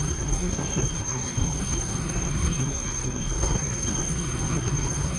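A steady, loud low rumble with a constant thin high-pitched whine above it, like an engine running.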